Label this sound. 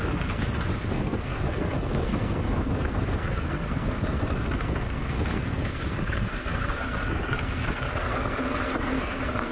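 wind noise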